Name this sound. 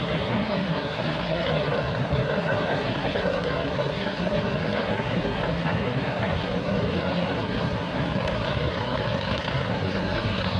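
engine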